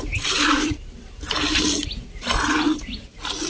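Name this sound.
milking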